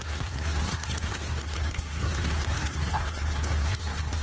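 Chopped onions frying in hot oil in a pan, a steady crackling sizzle, as ketchup is poured in from a bowl with a spatula. A steady low hum runs underneath.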